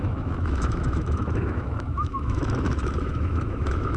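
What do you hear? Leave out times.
Wind buffeting the microphone over mountain bike tyres rolling on a dirt and gravel track, with frequent small rattles and knocks from the bike over rough ground.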